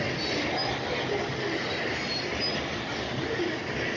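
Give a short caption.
Covered hopper cars of a BNSF freight train rolling past close by: a steady rumble and rattle of steel wheels on rail.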